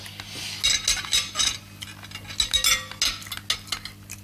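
Cutlery clinking against plates during a meal: a series of sharp, short clinks, bunched about half a second in and again around two and a half seconds in, over a steady low hum.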